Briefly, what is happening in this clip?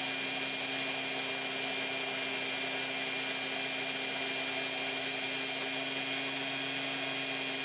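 Handheld pen-style rotary tool fitted with a diamond bit, running at a steady speed with a constant whine as it grinds into a water-cooled mudstone rock.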